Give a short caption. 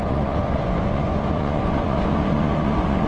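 Honda FourTrax Foreman ATV engine running steadily at trail speed.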